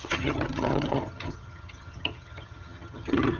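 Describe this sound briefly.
A marble played on a cardboard Corinth (bagatelle) board, knocking irregularly against the paper-straw pins and cardboard walls as it runs down the board, over and over. A steady low hum sits underneath.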